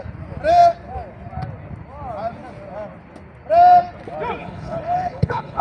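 Several men's voices calling and shouting out across a football pitch during a warm-up, with two louder shouts about a second in and about four seconds in. A single sharp knock is heard near the end.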